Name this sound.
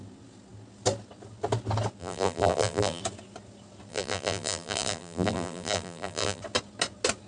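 sandwich grill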